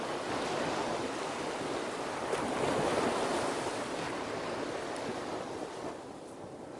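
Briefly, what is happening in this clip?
Small sea waves breaking on a sandy beach and washing up the shore.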